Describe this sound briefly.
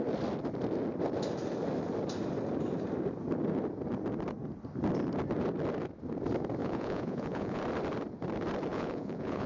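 Wind buffeting the camera microphone in uneven gusts, with distant voices of players and spectators underneath.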